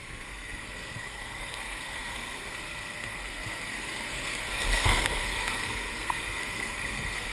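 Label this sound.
river rapids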